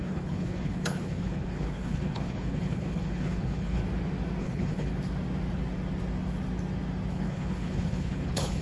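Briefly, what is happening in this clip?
Scattered light metallic clicks and taps as an Allen key works the bolt of a motorcycle's slip-on exhaust silencer to unbolt it.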